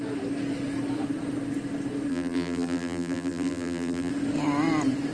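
Steady machine hum on one constant low tone.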